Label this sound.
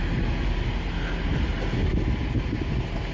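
truck engine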